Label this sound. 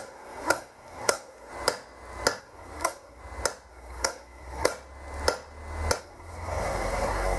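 hammer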